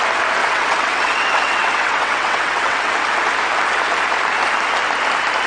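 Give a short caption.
Large arena crowd applauding steadily, an even wash of many hands clapping.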